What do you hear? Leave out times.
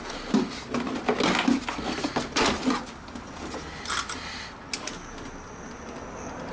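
Utility knife scoring along a plastic rear cover and the scored notch being broken out.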